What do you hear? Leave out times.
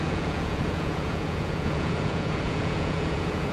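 2003 Dodge Ram 1500's high-mileage 5.7-litre Hemi V8 cold-started.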